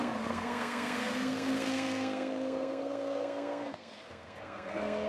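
Audi Quattro rally car's turbocharged five-cylinder engine at full throttle passing on gravel, its pitch climbing steadily. About four seconds in the engine note drops off sharply, then climbs again a second later, over a hiss of gravel under the tyres.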